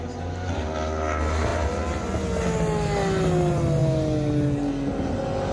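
Racing motorcycle engine going past at speed. Its note climbs and then drops steadily in pitch as it passes, loudest about three and a half seconds in.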